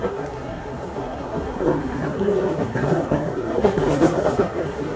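Singapore MRT train running, heard from inside the carriage: a steady rumble of wheels on the track that grows louder about one and a half seconds in, with a few clacks near the loudest part.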